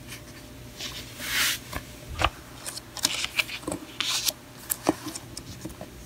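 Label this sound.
reed pen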